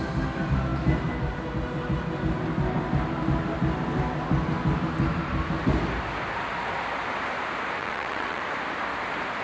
cologne, neumarkt, circus roncalli
soundmap: cologne/ nrw
neumarkt atmo während einer abendlichen vorstellung des circus roncalli
project: social ambiences/ listen to the people - in & outdoor nearfield recordings